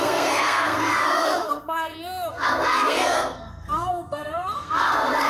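A group of schoolchildren shouting phrases back in unison, three times, with a single woman's voice leading each phrase in between: a call-and-response language drill. The children's chorus is the loudest part.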